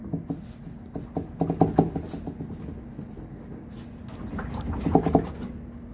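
Irregular plastic knocks and rattles from a hand working the GE laundry center's washer basket and agitator, with the loudest quick run of knocks near the end.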